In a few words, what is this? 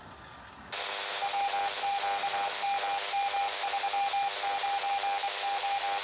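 scanner radio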